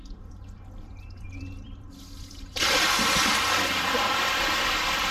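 Water gushing out of a plastic rainwater tank's open outlet after its tap is unscrewed, splashing onto gravel and over hands. It starts suddenly about halfway in and keeps up a loud, steady rush: the full tank is draining through the wide-bore fitting.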